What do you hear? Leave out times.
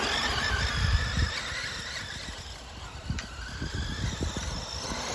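Electric motor and gears of an HBX mini RC monster truck whining, the pitch rising and falling with the throttle, while it runs on a battery that has not charged properly.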